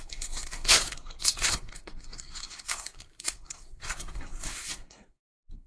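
Foil wrapper of a 2020 Panini Contenders Football card pack being torn open and crinkled by hand: a dense run of sharp crackles and rustles that dies away about five seconds in, leaving a few faint clicks as the cards are handled.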